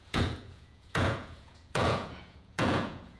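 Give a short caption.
Sledgehammer hitting the bare steel frame of a Subaru BRZ inside the wheel well.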